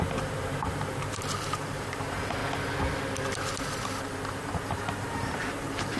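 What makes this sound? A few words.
camera handling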